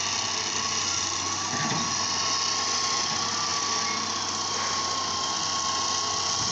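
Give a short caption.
Diesel engines of a tracked excavator and the farm tractors beside it running steadily as the excavator digs and loads sand, over a steady high whine.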